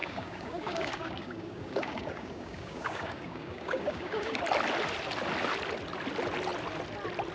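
River water splashing and gurgling in a shallow pool, with irregular small splashes.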